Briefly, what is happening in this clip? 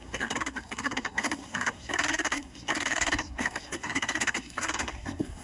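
A flock of dabbling ducks, mostly northern pintails, calling at close range.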